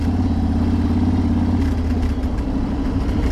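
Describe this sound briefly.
Yamaha Raider's 1,900 cc V-twin engine running steadily at a low, even pace while cruising behind slower traffic.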